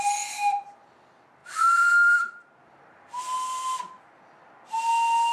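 Four short breathy blasts on a homemade wooden train whistle cut from a 2x4, one into each of its four pipes in turn. Each blast is a single steady note at a different pitch, and the second is the highest and loudest. Each pipe is being tested for its note while the glue on its dowel plug is still wet.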